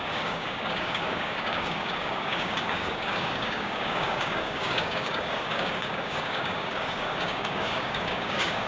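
Grass-mat weaving machines running: a steady, dense mechanical clatter of many quick clicks and knocks.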